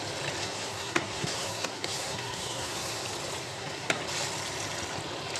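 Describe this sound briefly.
Meat and cow skin sizzling in hot stew sauce in a steel pot while a wooden spatula stirs it, with a few sharp clicks of the spatula against the pot.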